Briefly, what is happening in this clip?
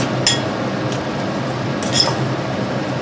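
Sliced beef frying in a wok with a steady sizzle.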